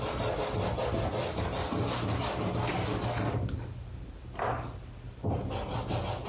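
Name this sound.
paintbrush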